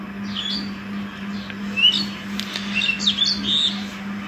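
Small birds chirping in short, quick calls, with a steady low hum underneath.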